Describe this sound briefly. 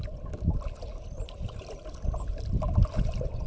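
Kayak being paddled: water drips and splashes off the paddle and laps against the hull in many small ticks and trickles. Surges of low rumble come and go.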